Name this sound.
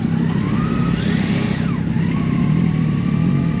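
vehicle engine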